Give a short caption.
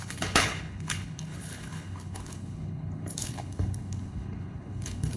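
Clear plastic shrink-wrap on a small cardboard box crinkling and crackling as it is cut and peeled off by hand. There are irregular rustles throughout.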